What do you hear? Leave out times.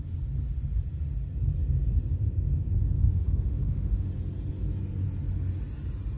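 Steady low rumble of a car on the move, heard from inside the cabin: tyre and engine noise while driving on city roads.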